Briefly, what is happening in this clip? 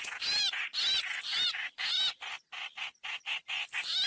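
Red-whiskered bulbuls calling in a rapid, dense string of short, arching notes with hardly a pause, the sound of the birds fighting.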